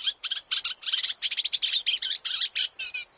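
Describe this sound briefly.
A reed warbler singing.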